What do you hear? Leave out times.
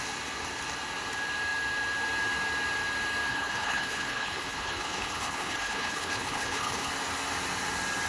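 Dirt Eater H-class cyclonic industrial vacuum running steadily, a rushing suction noise with a high whistle that comes and goes, as its floor nozzle on a 10 m hose is swept over a dusty concrete floor.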